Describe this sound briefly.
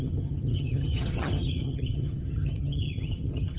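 Many short bird chirps, scattered throughout, over a steady low hum, with a few soft clicks.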